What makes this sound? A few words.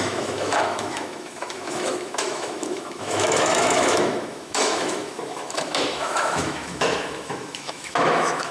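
sewing machine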